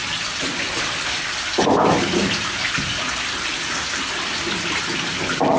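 A person climbing a steep wooden ladder: two short knocks on the rungs, about four seconds apart, over a faint steady hiss.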